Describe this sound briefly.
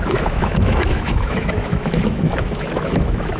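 Water splashing and sloshing around a kayak.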